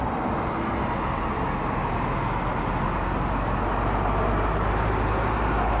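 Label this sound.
thunder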